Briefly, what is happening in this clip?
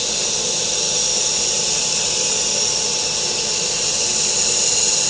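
Propeller-driven LEGO Technic car: a Power Functions electric motor spinning a plastic propeller, a steady whirring with a high airy hiss over the motor's whine.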